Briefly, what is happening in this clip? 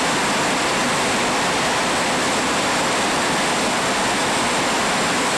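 Jet engine of a jet-powered funny car running steadily: a loud, even roar with a thin high whine on top.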